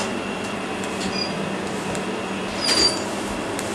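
Steady kitchen background noise with a low hum, and a brief sharp clink a little past two and a half seconds in.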